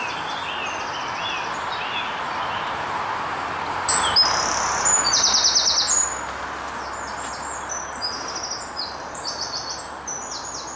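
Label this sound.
songbird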